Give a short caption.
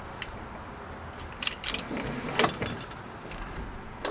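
A retrofitted three-point seat belt being buckled and tugged, giving a series of sharp metallic clicks and clacks from the latch plate and buckle.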